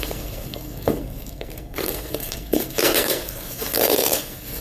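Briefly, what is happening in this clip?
Plastic bubble wrap and a cardboard box being handled and crinkled.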